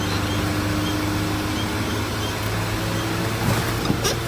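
Audi A3 convertible's power soft-top mechanism running steadily as the roof closes, a motor hum, with a few clicks near the end.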